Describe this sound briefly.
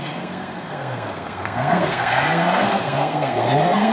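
Hillclimb rally cars at full throttle, engines revving high and falling away repeatedly at gear changes and lifts, with tyres skidding on loose gravel. More than one car passes in turn.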